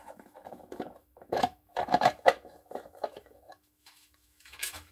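Plastic electrical enclosure lid being unscrewed and lifted off: a series of sharp clicks and knocks with scraping and rustling as the cover is handled.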